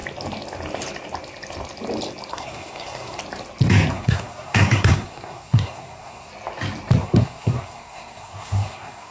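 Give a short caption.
Tomato stew simmering in a pot, bubbling softly, with several knocks and thumps.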